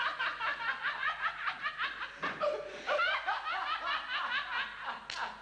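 Laughter of stage actors, high-pitched and running on in rapid short bursts, with a brief break about five seconds in.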